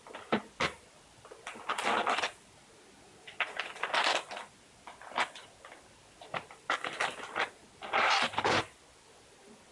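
Plastic wet-wipes packet crinkling and rustling in short bursts as a baby handles it and pulls wipes out, with a couple of sharp clicks about half a second in and the loudest crinkle near the end.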